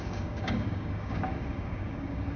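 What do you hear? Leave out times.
Scattered knocks and clunks from handling work, a handful spread irregularly over a steady low hum.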